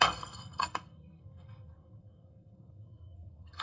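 A loud clatter of kitchen ware just after the start, two lighter knocks about a second in, then a faint low hum, with another knock near the end.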